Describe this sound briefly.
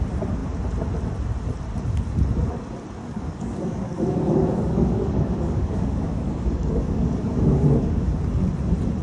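Thunder rumbling from a thunderstorm.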